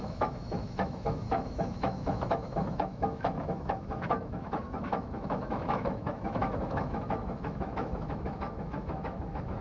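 Achenseebahn rack steam locomotive No. 4, a two-cylinder saturated-steam engine, pulling away: a regular chuff of exhaust beats over hissing steam from the cylinders. The beats quicken and fade as it draws off down the line.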